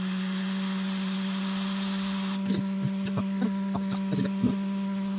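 Steady electrical hum with a hiss from the soldering bench. From about halfway through come light, irregular taps and clicks of tweezers and a soldering iron working on a graphics card circuit board.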